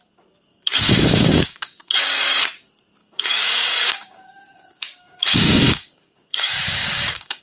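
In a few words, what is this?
impact driver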